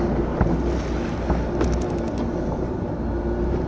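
Fishing boat's engine running with a steady low hum, under wind on the microphone and waves washing against the hull. A brief rapid run of high ticks comes about two seconds in.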